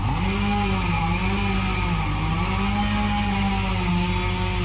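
Two-stroke chainsaw revving up and cutting, its pitch dipping and wavering under load, then cutting off sharply near the end. A truck engine runs steadily underneath.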